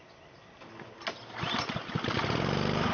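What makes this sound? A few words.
water pump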